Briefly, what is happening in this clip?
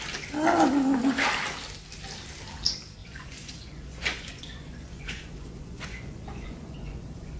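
Water splashing and dripping around a person in a pool.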